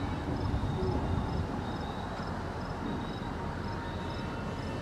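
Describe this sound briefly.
Diesel locomotive running at low speed as it approaches pulling a train of flatcars: a steady engine rumble with wheel noise.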